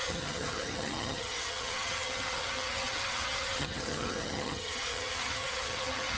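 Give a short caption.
DeWalt 38-litre wet and dry vacuum running as a wet vac, its steady motor whine wavering slightly in pitch over a loud rush of air. The sound shifts briefly several times as the nozzle is pushed over a soaked mat, sucking up the water.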